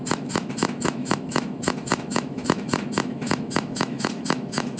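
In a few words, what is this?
cold welder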